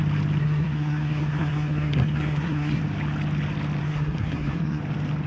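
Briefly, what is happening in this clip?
A Hobie Adventure Island sailing kayak under way: a steady low hum with water and wind noise rushing around the hull, holding even throughout.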